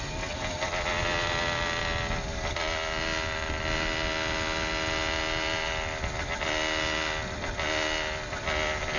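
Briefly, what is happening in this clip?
Case-reed two-stroke bicycle engine with a 47 mm piston running under way, a steady pitched engine note that drifts up and down with the throttle. Wind buffets the microphone in a few short gusts.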